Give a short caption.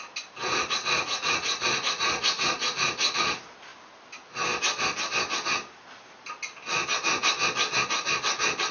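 Small needle file rasping across the spine of a steel knife blade clamped in a bench vise, cutting decorative notches.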